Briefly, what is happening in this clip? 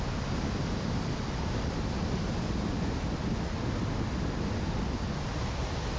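Steady road noise of a car driving, a low rumble of tyres and engine with wind noise on the onboard camera's microphone.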